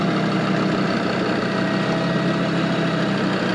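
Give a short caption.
A Land Rover Defender being winched up a steep slope, with its engine running steadily.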